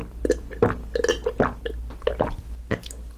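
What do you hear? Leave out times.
Close-miked gulping and swallowing while drinking from a glass jar mug.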